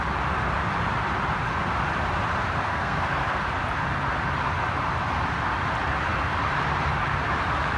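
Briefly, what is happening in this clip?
A train rolling past: a steady low rumble with an even rushing noise and no horn.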